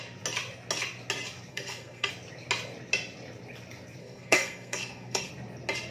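Spoons and forks clinking and scraping against dinner plates as two people eat: irregular sharp clicks, about two or three a second.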